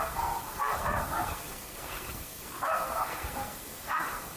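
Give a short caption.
Hunting laika dog barking faintly, a handful of separate barks at irregular intervals.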